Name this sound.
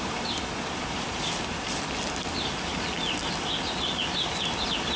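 bird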